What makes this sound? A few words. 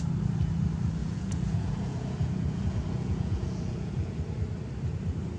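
ambient noise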